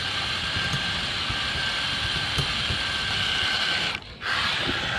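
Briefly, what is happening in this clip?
An RC vehicle built into a portable gas stove case tows a wagon over paving tiles: its drive gives a steady whine over the rumble and small clicks of wheels on the tiles.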